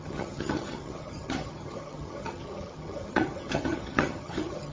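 Light clicks and taps of a stainless-steel mixer-grinder jar being handled on its motor base, with a sharper knock near the end.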